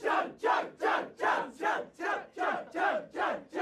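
A group of voices chanting 'chug' in a steady rhythm, about two and a half shouts a second, urging someone to drink a bottle of beer in one go.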